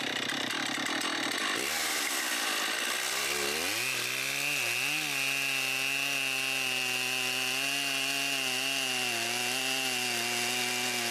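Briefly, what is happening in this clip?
Stihl 088 Magnum 120cc two-stroke chainsaw running at high revs and cutting into a big log.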